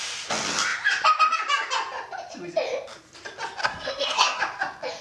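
People laughing, with hearty belly laughs and giggles in short, broken bursts that fade toward the end.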